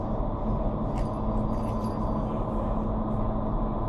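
Steady rush of air from a vertical indoor skydiving wind tunnel in operation, with a constant low hum from its fans.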